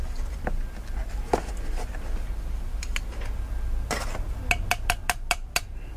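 Steel hand tools knocking and clinking against a brass-and-alloy carburettor as a screwdriver, turned with an open-ended spanner, works a fitting loose. A quick run of about six sharp, ringing metallic clinks comes a little past halfway.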